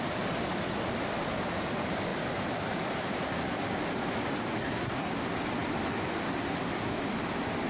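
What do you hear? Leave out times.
Muddy floodwater rushing in a steady, unbroken wash of water noise: a flooding torrent spreading across a road.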